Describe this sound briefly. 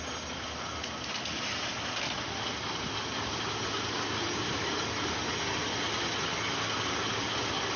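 Japanese KiHa 52 diesel railcar drawing slowly into the station, its twin DMH17-series diesel engines running with a steady low drone that grows louder as the car comes alongside.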